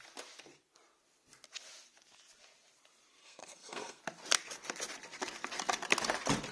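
Cardboard box and plastic packing strap rustling and clicking as the strapping is cut and pulled away, busier from about halfway, with a heavy thump near the end.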